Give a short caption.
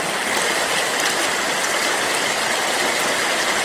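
Shallow, clear stream running steadily over a pebble bed, a continuous, even rush of rippling water.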